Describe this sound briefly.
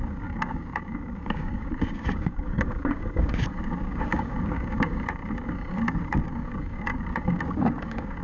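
Bicycle riding over a rough, leaf-covered dirt trail: a steady rumble of tyres and movement, with frequent irregular clicks and rattles as the bike jolts over bumps.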